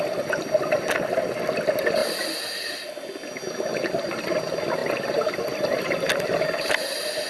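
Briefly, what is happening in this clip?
A scuba diver breathing through a regulator underwater.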